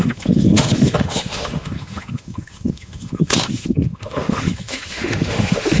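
Water sloshing and splashing against the hull of a small fishing boat in uneven surges, with a couple of sharp knocks.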